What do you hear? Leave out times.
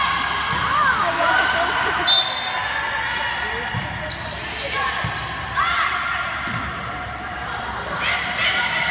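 Echoing gym din of an indoor volleyball match: many overlapping voices of players and spectators calling out, with a few sharp ball hits.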